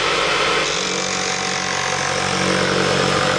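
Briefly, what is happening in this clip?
A jigsaw mounted under a homemade jigsaw table runs steadily while its blade cuts wooden boards fed across the table by hand.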